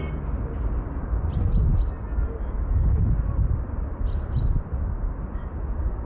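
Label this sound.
bird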